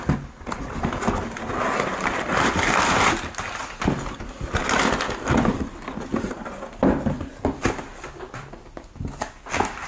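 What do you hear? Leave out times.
A taped cardboard shipping box being opened by hand: packing tape peeling and tearing, cardboard flaps rustling and creaking, with irregular knocks and clicks of the box against a wooden table.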